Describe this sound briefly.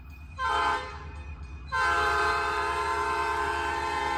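Diesel locomotive's multi-note air horn sounding the grade-crossing pattern for an approaching train.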